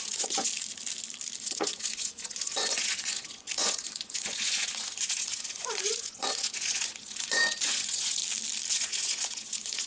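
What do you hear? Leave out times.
Cellophane candy wrappers crinkling continuously as peppermint hard candies are unwrapped by hand, with frequent sharp clinks of the candies dropping into glass wine glasses.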